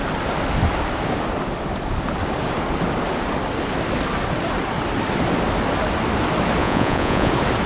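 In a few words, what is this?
ocean waves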